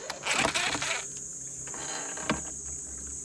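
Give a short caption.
Fishing-boat handling sounds as a lure is flipped into cover.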